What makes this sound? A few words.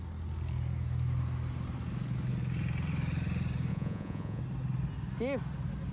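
motorcycle engine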